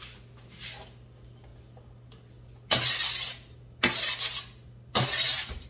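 A kitchen utensil scraping chopped onions across a metal sheet pan, four rough scrapes about a second apart starting about two and a half seconds in.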